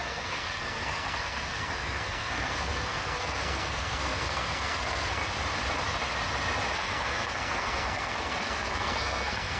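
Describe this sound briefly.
Freight train of loaded Koki container flatcars rolling past at speed: a steady rumble and clatter of wheels on the rail.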